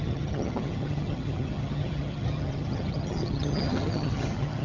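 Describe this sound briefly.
Steady low outdoor rumble across the river, with small birds chirping on and off in short high notes, one of them a quick falling chirp.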